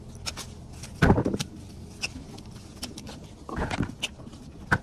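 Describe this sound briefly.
Wine grapes being hand-picked: irregular snips and clicks of picking shears and rustling of the vines.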